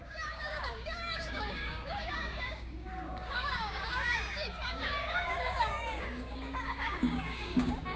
Xīnxīng Park, Taipei City - Glove puppetry
Taipei City, Taiwan, 3 November 2012, 20:27